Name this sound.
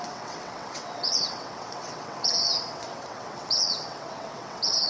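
bird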